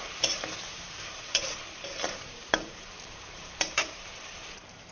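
Steel spatula stirring a mustard-and-chilli paste in a hot kadai: several sharp scrapes and knocks of the spatula against the pan, over a low sizzle of the paste in oil.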